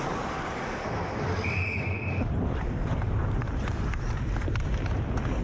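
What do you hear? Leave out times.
Ice hockey game heard through a goalie's helmet-mounted camera: a steady low rumble and rustle of gear noise, with scattered clicks of sticks and puck on the ice.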